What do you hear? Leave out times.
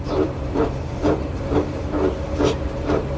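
Two-roll rubber mixing mill running as rubber compound is worked with white filler powder between its rollers.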